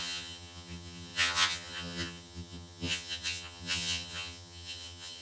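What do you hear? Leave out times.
A sheet of origami paper being folded and creased by hand: irregular short rustles and crinkles as the paper is turned over and the folds are pressed flat.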